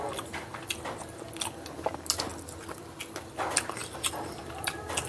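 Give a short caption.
Close-miked eating sounds of a man chewing mouthfuls of fish curry and rice eaten by hand: wet chewing and lip-smacking with many quick, irregular sharp clicks. A faint steady hum runs underneath.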